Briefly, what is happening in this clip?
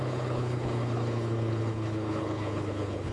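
Bristol Venturi 500 motorcycle engine running under way.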